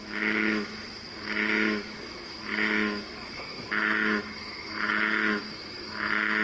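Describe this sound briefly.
American bullfrog calling.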